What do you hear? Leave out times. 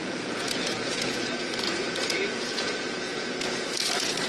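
Inside a moving vehicle: engine and road noise while driving.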